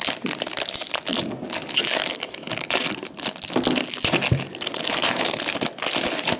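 Foil wrapper of a 2016-17 Upper Deck MVP hockey card pack crinkling and crackling as hands tear it open and crumple it.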